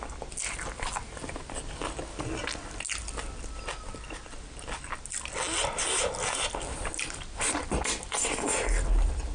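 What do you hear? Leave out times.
Close-miked chewing and biting of mouthfuls of rice and pork leg curry eaten by hand, with irregular wet mouth clicks and smacks.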